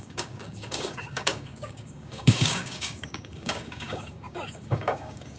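Scattered metal clanks and knocks of a welded steel window security grille being pulled off a brick wall and lowered, with a heavy thud about two seconds in and another about four and a half seconds in.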